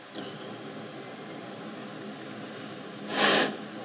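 Steady faint hiss of static on an open radio line, with one short burst of noise a little before the end.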